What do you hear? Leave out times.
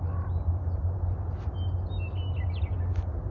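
Steady low rumble of wind on the microphone.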